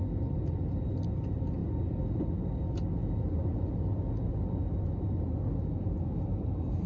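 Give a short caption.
Jet airliner cabin noise at takeoff thrust through liftoff and climb-out: a loud, steady deep roar of engines and rushing air, with a faint steady whine above it.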